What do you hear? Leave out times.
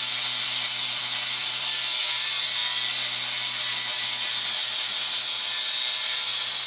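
Angle grinder with a diamond blade cutting steadily through a granite countertop to open the hole for a sink, with a shop vacuum running at the cut to draw off the stone dust.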